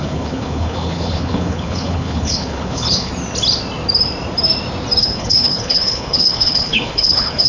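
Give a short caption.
Small birds chirping and singing over a steady outdoor hiss.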